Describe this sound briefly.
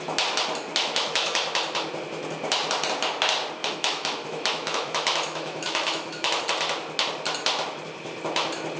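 Two metal spatulas rapidly chopping and tapping on the stainless steel cold plate of a rolled ice cream pan as the mixture is worked and frozen.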